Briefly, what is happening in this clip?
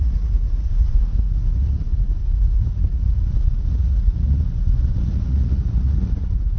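Car driving, with a loud, steady low rumble of road noise and wind on the microphone.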